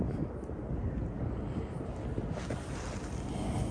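Wind buffeting the camera's microphone: an uneven low rumble.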